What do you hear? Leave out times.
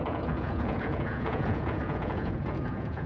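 Diesel engine of a 330 tracked excavator running steadily while the machine travels, heard from inside the cab.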